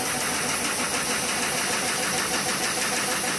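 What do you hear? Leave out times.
Horizon AFC-564AKT cross folder running and folding paper.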